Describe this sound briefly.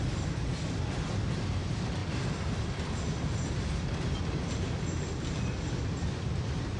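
Freight train boxcars rolling past at close range: a steady, loud rumble and clatter of steel wheels on the rails.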